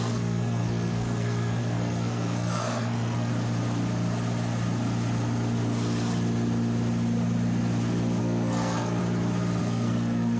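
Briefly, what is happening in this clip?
Paper-pulp egg tray moulding machine running.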